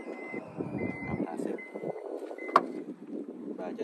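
Toyota Fortuner's power tailgate closing. Its warning beeper sounds at one steady pitch a little more than once a second while the door moves, then a single sharp latching clunk, the loudest sound, comes nearly three seconds in as the beeping stops.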